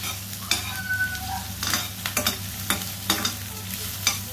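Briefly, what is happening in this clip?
Chopped aromatics sizzling gently in oil in a stainless steel wok, over a low steady hum.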